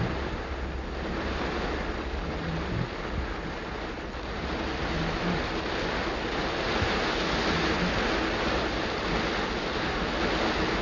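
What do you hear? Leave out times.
Heavy tropical rain beating on the car's roof and windscreen.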